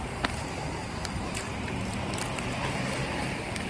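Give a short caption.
Steady muffled rumble and rustle of a fluffy fleece coat brushing against the phone's microphone, with street traffic behind it and a few faint ticks.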